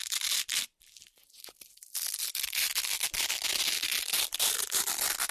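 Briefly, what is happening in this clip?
Hook-and-loop (Velcro) fastener strips peeled apart by hand again and again.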